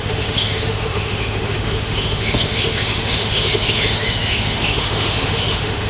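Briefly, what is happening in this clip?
Birds chirping and twittering in short scattered calls over a steady high insect drone.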